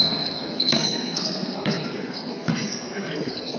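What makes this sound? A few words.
basketball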